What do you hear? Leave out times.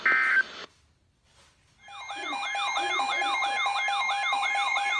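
NOAA weather radio sends three short warbling SAME data bursts over broadcast hiss, the code that ends the message. After a brief near-silent gap, several weather alert radios start sounding their alert alarms at once: warbling siren-like tones, steady beeps and repeated falling sweeps, signalling a new warning.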